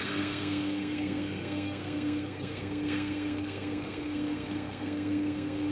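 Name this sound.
welding arc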